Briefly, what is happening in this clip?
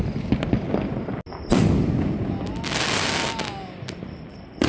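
Firecrackers and fireworks bursting on all sides, bombs and rockets going off far and wide: a steady rumble of distant bangs with several sharper, louder reports.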